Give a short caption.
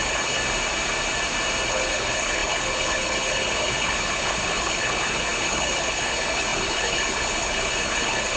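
Steady faint hiss with a light hum: room tone, with no distinct sound standing out.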